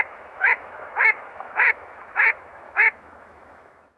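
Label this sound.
duck, flamingo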